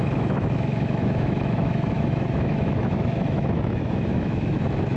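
Honda GB350 motorcycle's single-cylinder engine running steadily while the bike is ridden along a road.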